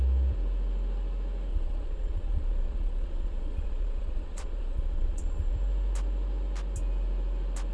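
60 W CO2 laser engraver running while it engraves powder coat: a steady, loud low hum with fainter steady tones above it and scattered short ticks.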